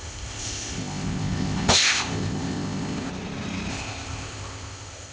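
A low rumble that swells and fades over a few seconds, with one short, sharp hiss about one and a half seconds in.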